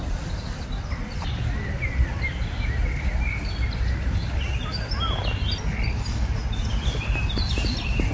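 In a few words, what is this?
bird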